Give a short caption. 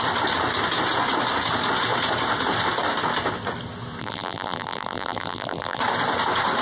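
Hot water and clover honey sloshing in a capped plastic jug being shaken hard to dissolve the honey, in three bouts with short pauses between them.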